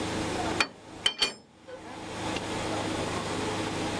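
Three sharp knocks, the first about a second in and the other two in quick succession half a second later, over a steady low hum.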